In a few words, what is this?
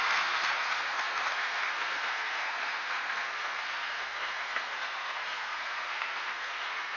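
audience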